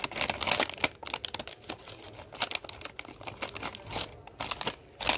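Small scissors snipping through a foil-lined plastic snack packet, the packet crinkling and crackling in the hands as it is cut, in a quick irregular run of snaps.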